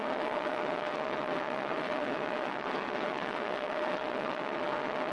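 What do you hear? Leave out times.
Machine running steadily as it churns and chops fibrous plant material in a steel hopper: a continuous mechanical noise with a constant whine held through it.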